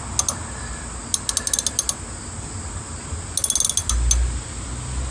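Socket ratchet clicking in three short runs of quick clicks as it is swung back and forth, backing out the plastic oil drain plug on a Scag walk-behind mower's engine.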